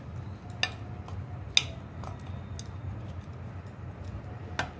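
A steel spoon clicks against a bowl while stirring a dry flour mix, three sharp clicks with the loudest about two seconds in, over a steady low hum.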